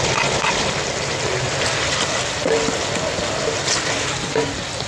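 Onion, tomato and green chilli masala sizzling gently in oil in a kadhai, just after ginger-garlic paste with water has gone in. A few quick metallic clicks, like a spoon against the pan, come in the first second.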